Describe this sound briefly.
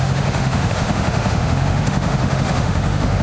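Off-road 4x4 SUV engine pulling steadily under load as the truck drives through a muddy, water-filled track, with a steady hiss of mud and water splashing around the wheels.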